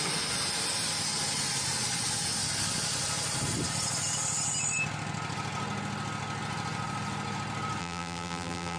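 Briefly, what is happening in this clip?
Wood-Mizer LT35 bandsaw sawmill cutting through a log: the engine runs under load, its pitch drifting, under a loud steady hiss from the band blade in the cut.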